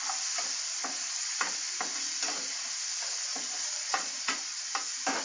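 A spatula stirring and scraping sautéed onions, tomatoes and ginger-garlic in a non-stick frying pan, over a steady sizzle of the frying. The spatula's strokes scrape and tap irregularly, about two a second.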